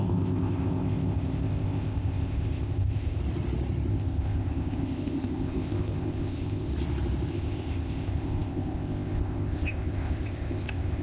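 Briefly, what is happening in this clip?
Engines of small passenger motorboats running close by as they pass: a steady low drone.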